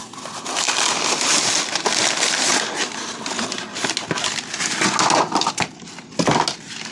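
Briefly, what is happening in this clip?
Cardboard shipping box being opened by hand: packing tape torn, flaps pulled open, and packing paper and a plastic bag crinkled and rustled. Scattered sharp knocks and clicks.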